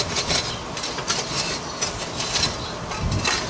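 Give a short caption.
Hot charcoal briquettes being shuffled and raked around in a barrel grill's firebox with a tool.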